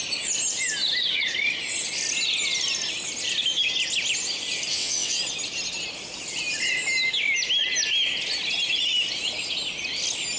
Beaufort, France - Birds waking up during summer time
They began 4:38 AM ! I'm sleeping outside, a great night just left alone on the green grass. And... ok, it's summer time and they began early ! Smashed, I just have a few forces to push on... and let the recorder work. It's a beautiful morning with blackbirds.
8 June 2017, 04:50